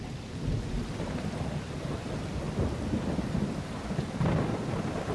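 Rain falling with thunder rumbling, the thunder swelling loudest about four seconds in.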